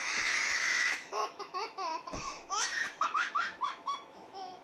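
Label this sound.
baby laughter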